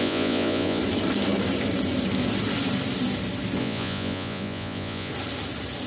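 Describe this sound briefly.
Onion, peanut and turmeric masala frying in oil in a kadhai, a steady sizzle as it is stirred with a silicone spatula.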